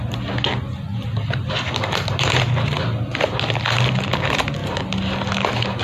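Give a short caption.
Plastic parcel wrapping and packing tape crinkling and rustling as it is handled and cut open with scissors, with many small irregular clicks and snips.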